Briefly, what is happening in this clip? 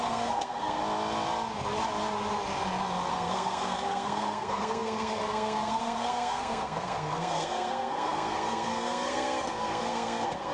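Renault Clio R3 Maxi rally car's two-litre four-cylinder engine at full stage pace, heard from a camera on the car: the revs climb and drop again and again through gear changes and braking for corners.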